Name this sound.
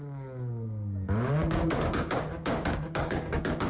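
car exhaust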